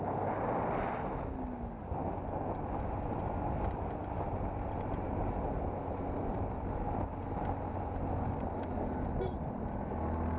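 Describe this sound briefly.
Yamaha WR-X supermoto's single-cylinder engine running at a steady, low, fairly even speed while riding a gravel track, with wind noise rushing over the microphone.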